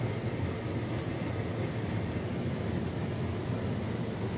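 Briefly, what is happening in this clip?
Hotpoint Ultima S-Line tumble dryer with a full load running on a distribution cycle: the steady low hum and rumble of the motor and turning drum.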